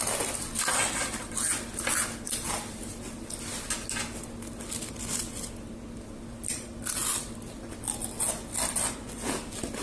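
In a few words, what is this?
rusk crunching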